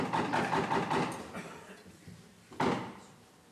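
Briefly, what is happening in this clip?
A theatre brigadier, a wooden staff struck on the stage floor: a quick run of about a dozen knocks.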